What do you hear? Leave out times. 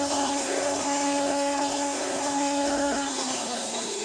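MFX9512-4A four-spindle copy-milling machine for wooden handles running.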